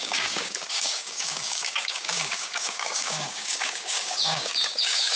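Redbone Coonhound puppies nursing from their mother: a busy run of wet suckling clicks and shuffling in the bedding, with three short low grunts about a second apart and a quick run of high chirps near the end.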